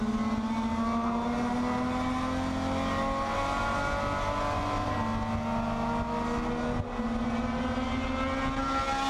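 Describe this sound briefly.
Spec E30 BMW race car's engine running hard, its note rising and falling as the car accelerates, brakes and changes gear.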